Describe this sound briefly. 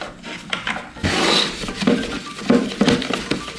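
Plastic clicks, taps and rubbing as a GoPro camera on its plastic mount is fitted onto the top mount of a Bontrager Circuit bicycle helmet.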